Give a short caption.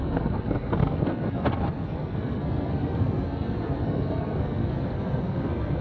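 Wind rushing and buffeting over a bike-mounted camera's microphone while riding at about 28 mph, a steady loud rumble with no let-up.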